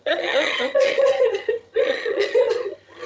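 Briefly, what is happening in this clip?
Women's tearful, emotional laughter in short, high-pitched bursts.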